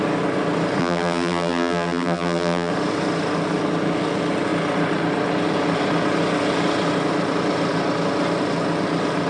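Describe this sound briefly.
A small engine running steadily at a constant speed, with no change in pitch or level.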